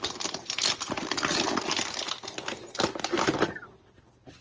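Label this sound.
booster pack wrapper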